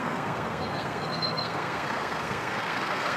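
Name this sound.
traffic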